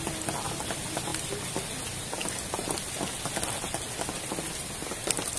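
Rain falling steadily onto the surface of a pond: an even hiss of drops hitting the water, with many small ticks throughout.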